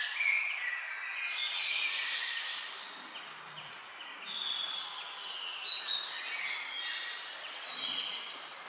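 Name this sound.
birds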